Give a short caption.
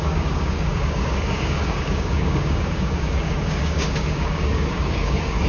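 Cabin noise of a Mercedes-Benz 1626 coach under way at highway speed.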